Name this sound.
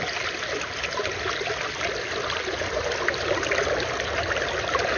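stream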